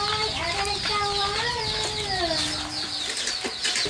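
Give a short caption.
A chicken calling in the background.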